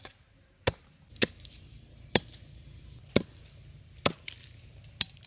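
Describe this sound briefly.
Raw chicken being chopped into small pieces with a blade.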